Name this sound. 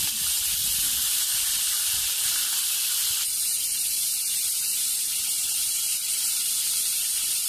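frying oil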